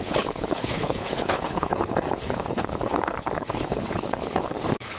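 Diva–Sawantwadi Passenger train running at speed, heard from the coach window: a steady rumble and rattle of the wheels and coach, mixed with wind buffeting the microphone. The sound drops out briefly about five seconds in.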